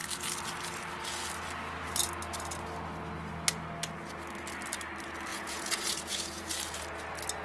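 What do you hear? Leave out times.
Raw eggs being cracked against the rims of aluminium pots and dropped onto broth-soaked bread: scattered sharp taps and clicks.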